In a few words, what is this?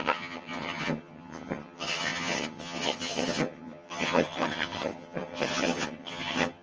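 sanding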